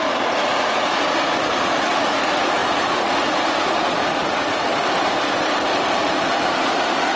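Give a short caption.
Plasser India Unimat 3S track tamping machine at work, its vibrating tamping tines packing ballast under the sleepers: a loud, steady mechanical din.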